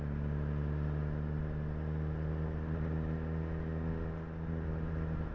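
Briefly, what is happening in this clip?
Suzuki GSX-R1000's inline-four engine under way on the road.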